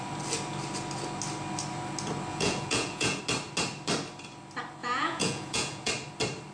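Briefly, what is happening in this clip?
Metal-on-metal knocking of a stainless steel sieve over a steel stockpot, struck with a spoon.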